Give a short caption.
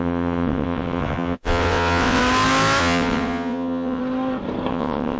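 Sports car engine running at a steady cruise, heard from inside the car.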